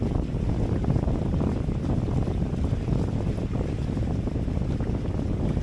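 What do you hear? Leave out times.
Steady wind noise on the microphone over water rushing along the hulls of a Hobie Cat 18 catamaran under sail.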